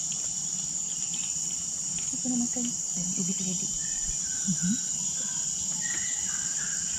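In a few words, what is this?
insects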